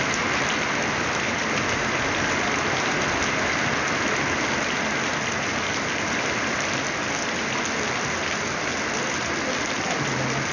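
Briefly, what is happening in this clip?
Heavy rain falling steadily on a corrugated metal shed roof and the yard around it, a constant even hiss that neither builds nor eases.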